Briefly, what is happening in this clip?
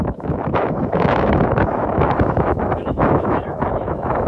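Wind buffeting the microphone.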